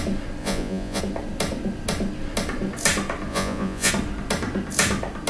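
A clock ticking steadily, about two ticks a second, over a low steady hum.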